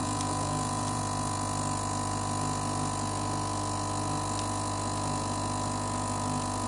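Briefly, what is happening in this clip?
Gaggia Classic espresso machine's vibratory pump running through a shot with a steady low hum.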